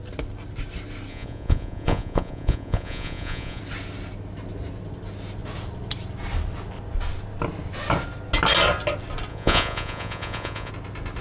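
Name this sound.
dough rolling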